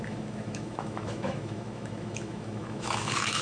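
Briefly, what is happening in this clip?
Biting into a crisp breaded fried cheese stick.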